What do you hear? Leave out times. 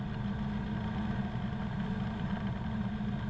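Engine and propeller of a Comco Ikarus C42B ultralight aircraft, heard from inside the cockpit, running steadily through the final approach and landing roll. The low drone shifts slightly a couple of times.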